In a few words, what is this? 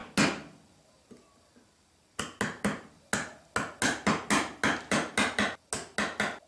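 hammer and chisel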